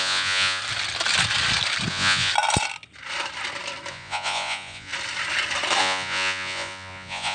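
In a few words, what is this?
snail shells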